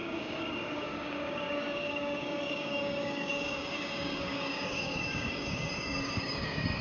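Berlin S-Bahn class 477 electric train giving off several high whining and squealing tones that slide slowly down in pitch over a low rumble, then die away near the end. A few low knocks come about six and a half seconds in.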